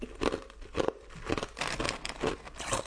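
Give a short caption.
Hard clear ice chunks being bitten and chewed, a dense run of rapid, sharp crunches that keeps going throughout.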